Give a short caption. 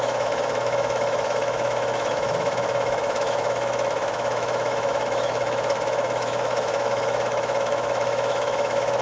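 Cine film projector running steadily, its motor and film-advance mechanism making a constant mechanical clatter.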